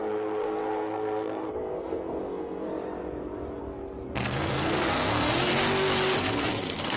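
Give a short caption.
Drag-racing cars accelerating hard down the strip, engines at high revs, their pitch dipping and climbing again several times.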